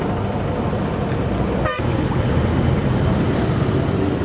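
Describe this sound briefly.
Steady roadside traffic noise.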